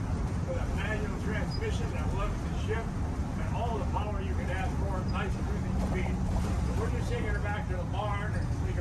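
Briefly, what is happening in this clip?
Inside the cab of a 1983 Crown tandem bus: its Cummins 855 Big Cam inline-six diesel runs under way with a steady, loud low drone.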